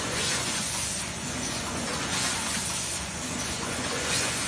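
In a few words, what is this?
packing machine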